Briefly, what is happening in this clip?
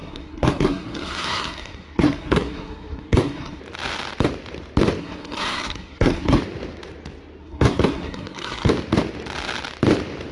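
Fireworks going off in rapid succession.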